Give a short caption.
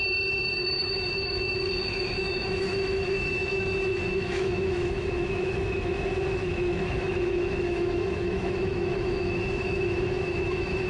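Steel wheels of coal hopper cars squealing steadily against the rails as the train rolls through a tight curve, over a continuous rumble of wheels on track. The squeal is flange squeal from the sharp curve.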